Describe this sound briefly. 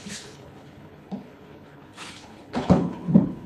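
Kitchen tap running into a steel sink as things are washed by hand, with clunks and clatters from items knocking in the sink several times.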